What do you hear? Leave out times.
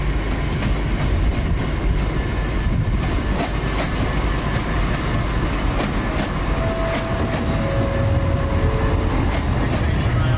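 A Class 390 Pendolino electric train running along the platform with a steady whine and wheel rumble.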